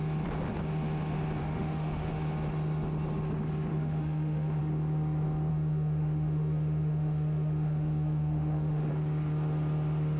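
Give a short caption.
Motorboat engine running at a steady cruising speed, a constant hum with water and spray noise from the hull cutting through the chop.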